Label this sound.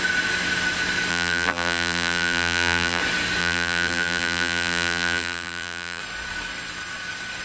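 band saw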